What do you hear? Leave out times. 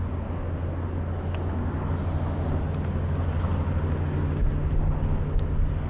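Steady low hum of distant engine noise carrying up from the town and harbour.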